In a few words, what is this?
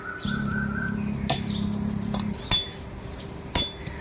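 bird, cleaver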